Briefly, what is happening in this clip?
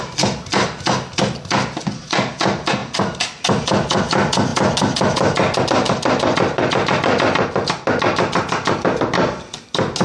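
Chef's knife chopping green onions on a plastic cutting board.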